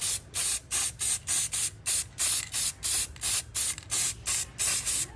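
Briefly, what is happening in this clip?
Aerosol spray paint can hissing in many short bursts as parts are spray-painted.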